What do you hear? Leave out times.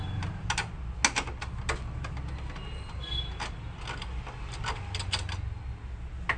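Irregular light clicks and taps of a hand driver working a nut loose on a photocopier's metal frame, over a low steady hum.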